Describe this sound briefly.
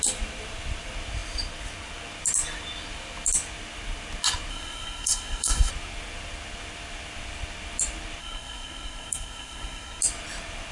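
Sharp clicks of a computer mouse and keyboard, about ten of them at irregular intervals, some in quick pairs, over a faint steady hum.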